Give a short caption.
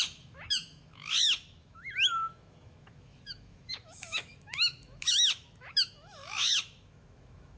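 Indian ringneck parakeets calling: loud, sharp squawks that sweep quickly up and down in pitch, repeated in clusters with short pauses.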